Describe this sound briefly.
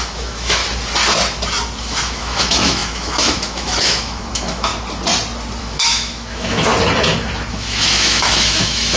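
Metal spoon scraping and knocking against a pot while stirring beef frying down for a curry, ending in a quick run of taps on the pot.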